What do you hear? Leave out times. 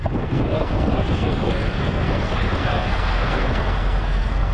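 Truck running as it is driven across an old steel truss bridge: a steady engine and road rumble with wind noise.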